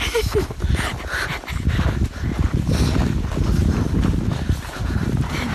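Footsteps in snow with rustling and bumping of a handheld phone as the person filming walks, in irregular low thumps and scuffs.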